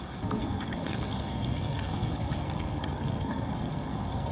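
Water pouring and trickling off a mesh crayfish trap full of crayfish, with many small scattered ticks; it gets louder about half a second in.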